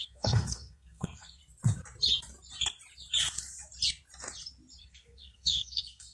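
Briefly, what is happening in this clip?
Small birds chirping busily and continuously, with a domestic fowl giving three longer calls.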